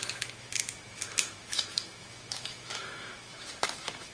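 Clear plastic packaging crinkling and crackling in quick, sharp little ticks as new parts are unwrapped by hand, thinning out in the second half.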